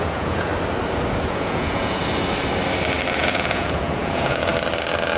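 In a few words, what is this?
vehicle engine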